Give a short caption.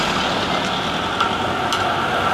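City street traffic with trams running: steady road and motor noise with a few sharp clicks.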